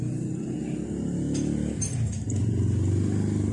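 An engine running steadily, from a vehicle other than the opened bike, growing louder from about one and a half seconds in and easing off near the end. A few light metallic clicks sound over it.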